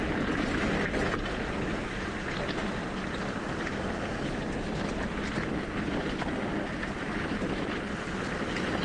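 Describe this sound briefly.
Wind buffeting the microphone over the steady rumble of an e-bike riding downhill, with small rattles and knocks throughout.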